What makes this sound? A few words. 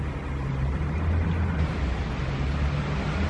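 vehicle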